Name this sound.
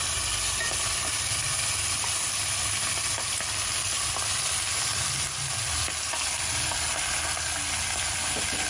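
frying food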